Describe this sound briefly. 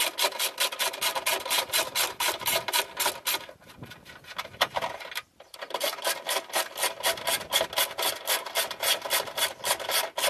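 Hand ratchet wrench clicking rapidly in three long spells, with scattered single clicks between, as it backs out the bolts of the upper fan shroud.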